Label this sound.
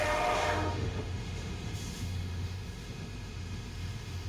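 freight train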